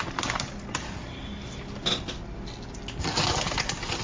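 Plastic bag of shredded Parmesan crinkling as the cheese is shaken out of it, with scattered crackles and taps and a denser burst of crinkling about three seconds in.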